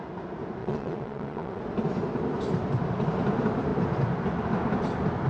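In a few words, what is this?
light rail train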